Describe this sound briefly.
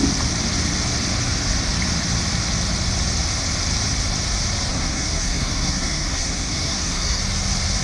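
Park fountain's water jets and sprays splashing into the basin in a steady hiss.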